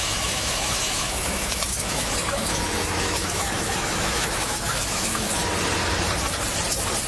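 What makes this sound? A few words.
sewing machine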